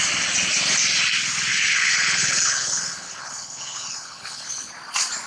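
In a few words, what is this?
animal call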